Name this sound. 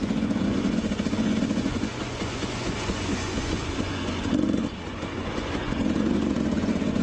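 dirt bike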